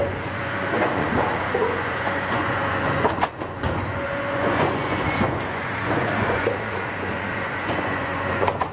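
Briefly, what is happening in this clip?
Firewood processor running.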